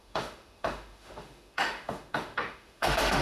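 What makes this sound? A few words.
wooden spoon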